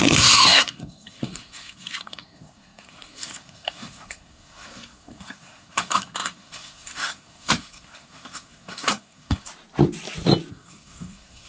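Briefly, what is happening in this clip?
Wheel-removal tool work on an ATV's wheel nuts.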